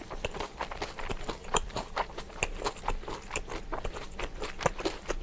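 Close-miked chewing of a mouthful of tofu-skin wrap filled with jingjiang pork shreds and raw vegetables, made up of many short, wet mouth clicks a few times a second.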